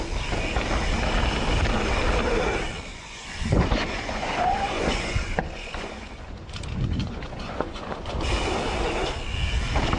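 Propain Tyee mountain bike riding fast over a dirt jump trail: tyres rumbling on the dirt and the bike rattling. It eases briefly twice, and a heavy thud about three and a half seconds in sounds like a landing.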